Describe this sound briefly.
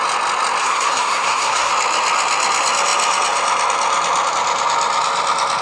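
Diesel engine sound from a LokSound DCC sound chip in a Murphy Models Class 141/181 model locomotive, played through its sugar cube and mega bass speakers as the model runs. A steady engine note with a fast, even beat.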